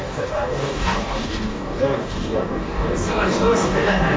Malia, Horizon Beach Hotel - conversation in foreign language
a few guys talking in a language i think was Arabic. on a porch in front of their hotel room under my balcony. their voices recorded as if they were in an adjacent room but the distance was much more.